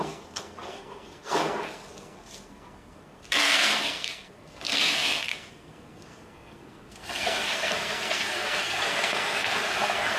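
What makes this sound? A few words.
water tap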